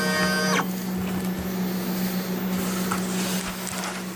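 CNC tangential-knife cutting machine: a steady multi-tone stepper-motor whine that stops abruptly about a second in, over a steady low hum. Lighter scraping and rustling follow.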